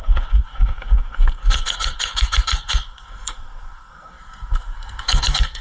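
Airsoft rifle firing three short strings of rapid shots, about seven a second, with the last string the loudest. Low thumps of running footsteps come before the first string.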